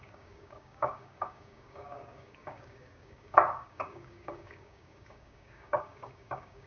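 A hand mixing raw chicken pieces into a coating of cornflour, flour and sauces in a white bowl: faint, irregular squelches and taps against the bowl, the loudest about three and a half seconds in.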